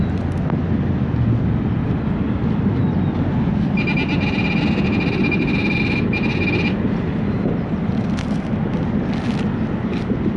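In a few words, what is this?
pinpointer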